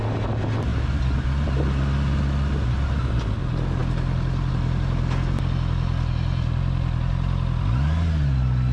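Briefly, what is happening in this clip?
Honda CBR650's inline-four engine running steadily while riding.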